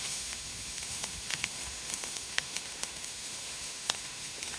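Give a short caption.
Meat sizzling over an open wood fire, with the fire crackling in sharp pops.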